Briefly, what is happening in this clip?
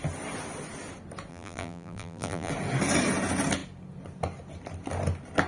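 Cardboard parcel being cut open and unpacked by hand.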